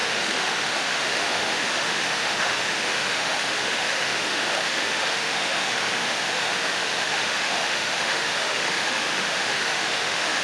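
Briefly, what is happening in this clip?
Fountain jets falling steadily into a pond: an even, unbroken rush of splashing water.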